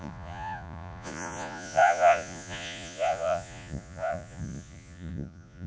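A dog yipping in short, high, arching barks, several in quick succession, the loudest about one and a half seconds in. A small engine runs faintly underneath.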